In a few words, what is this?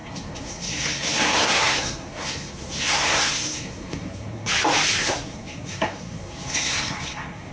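water splash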